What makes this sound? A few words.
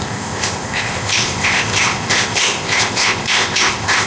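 pepper mill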